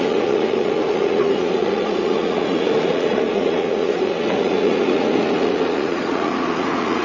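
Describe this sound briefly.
Tata Hitachi hydraulic excavator's diesel engine running steadily under working load as it swings a full bucket of wet mud.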